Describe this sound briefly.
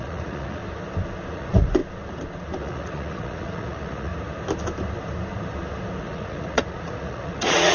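A few clicks and a knock as the plastic blending cup is handled and seated on its base.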